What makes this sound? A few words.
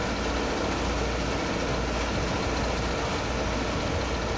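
engine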